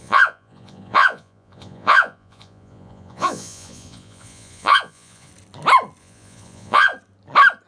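Pomeranian barking in short, sharp single barks, eight in all at about one a second, excited by a remote-control toy mouse.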